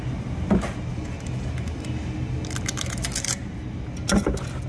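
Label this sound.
pliers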